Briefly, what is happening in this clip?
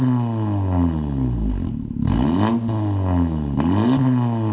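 Honda Civic RS Turbo's four-cylinder engine revved again and again while parked, through an aftermarket exhaust, each blip rising and falling back.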